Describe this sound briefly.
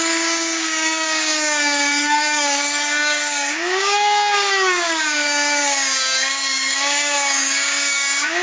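A small high-speed rotary tool with an abrasive wheel whines steadily as it grinds rust off the steel of a cleaver, its pitch dipping briefly a couple of times as it is pressed into the metal.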